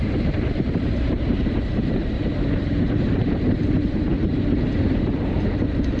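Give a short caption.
Triumph Scrambler 900's parallel-twin engine running steadily while cruising at speed, under a constant rush of wind and road noise.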